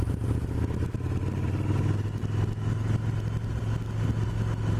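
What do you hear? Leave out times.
Yamaha BT1100 Bulldog's air-cooled V-twin running through an IXIL aftermarket exhaust at low speed.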